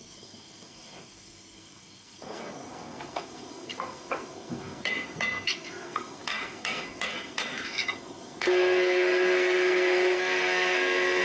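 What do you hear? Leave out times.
Oxy-fuel gas torch flame hissing steadily as it heats a steel knife fitting on an anvil.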